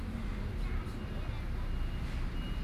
Taipei, Taiwan - in the park
Xinyi District, Taipei City, Taiwan